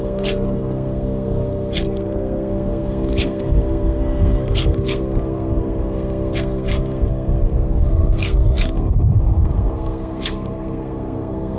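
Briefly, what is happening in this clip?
A steady motor drone runs throughout.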